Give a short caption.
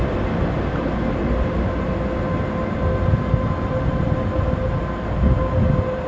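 Daewoo EMU500 electric multiple unit pulling away.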